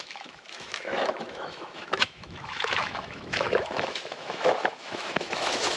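Water sloshing and splashing in irregular bursts, with a few sharp knocks mixed in.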